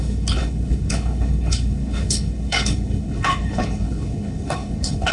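Stainless tongs and ladle clinking against a metal pot and bowls as noodles are served: a scattering of sharp clinks and taps, a few ringing briefly.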